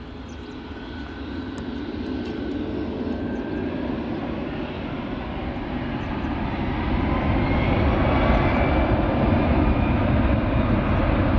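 Four Rolls-Royce Trent 500 turbofans of an Airbus A340-600 spooling up to takeoff power at the start of the takeoff roll. It is a deep jet rumble that grows steadily louder, with a faint whine that rises in pitch about two-thirds of the way in.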